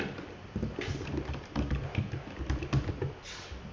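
Computer keyboard being typed on: a run of short, irregular key clicks as numbers are keyed in.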